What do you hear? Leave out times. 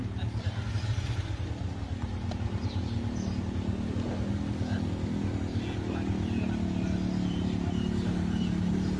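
Motor vehicle engine noise under an ongoing conversation.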